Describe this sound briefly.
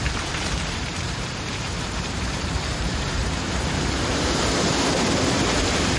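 Dry autumn leaves rustling and skittering across a gravel path in gusty wind.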